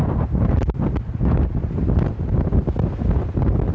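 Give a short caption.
Strong wind buffeting the microphone on a moving open motorboat, over the rush of water along the hull and the boat's engine.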